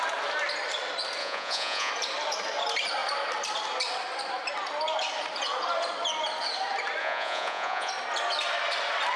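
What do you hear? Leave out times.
Basketball game on a hardwood court in a large echoing gym hall: the ball bouncing as it is dribbled, with players' and spectators' voices throughout and brief high squeaks late on.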